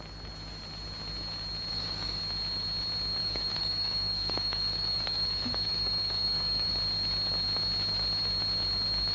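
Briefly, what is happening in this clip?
Steady high-pitched tone of a steel plate driven into vibration by a crystal oscillator, making the sand on it form a Chladni sound figure.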